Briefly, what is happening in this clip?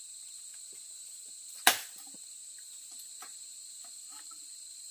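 A steady, high insect chorus.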